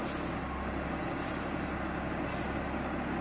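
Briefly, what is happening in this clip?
Front-loader garbage truck's diesel engine running steadily.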